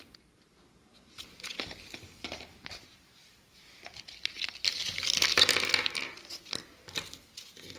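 Crinkling and rustling of paper and thin plastic as the toy and its folded paper leaflet are handled out of a Kinder Joy plastic capsule, with scattered small clicks of plastic parts. The longest, loudest stretch of crinkling comes about four and a half to six and a half seconds in.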